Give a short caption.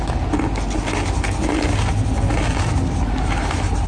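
Pencil scratching and rubbing on paper in short strokes, with light ticks as it moves across the sheet.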